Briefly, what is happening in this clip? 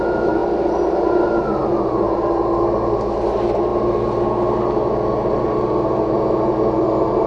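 LiAZ 5292.67 city bus heard from inside the passenger cabin while driving: a steady drivetrain whine of several tones over a low engine drone.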